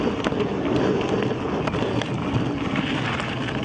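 Electric unicycle riding over a dirt forest trail: steady wind rush on the microphone and tyre noise, with scattered small clicks from grit and stones under the tyre.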